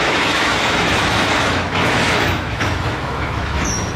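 Sectional garage door rolling up on its metal tracks, a steady loud rumble with a knock about two seconds in, then the rumble dies away to a low hum.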